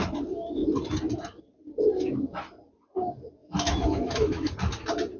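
Domestic pigeons cooing, in several bouts with short pauses between them.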